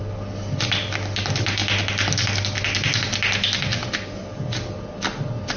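A barber's hands tapping rapidly on a man's head and face in a percussive massage: a quick run of light taps, about nine a second, lasting some three seconds, then a few scattered single taps.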